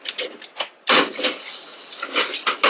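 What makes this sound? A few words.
handling noise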